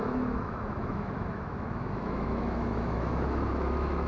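Motor scooter riding along a road: engine and wind noise in a steady rough rush, with a low hum that comes up about two seconds in.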